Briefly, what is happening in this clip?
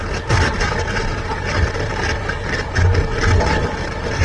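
Motorcycle engine running steadily at road speed, with wind buffeting the helmet-mounted microphone in irregular low gusts.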